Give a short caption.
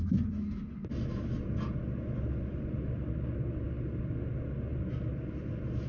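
Scattered knocks, bumps and clunks of a stainless steel sink being worked up into its wooden countertop cutout from inside the cabinet below.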